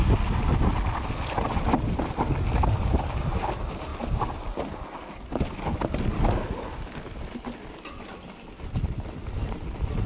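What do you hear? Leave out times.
Mountain bike rattling and clattering over rocks and roots on a fast descent, with dense irregular knocks from the chain, suspension and frame. Wind rumbles on the camera's microphone throughout.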